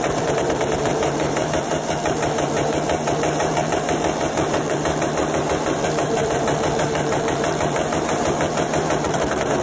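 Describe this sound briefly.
Suzuki underbone motorcycle engine running loudly through an open racing exhaust, held at a steady throttle with no rise or fall in pitch.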